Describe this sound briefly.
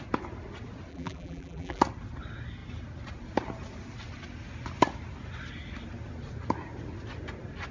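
A tennis rally.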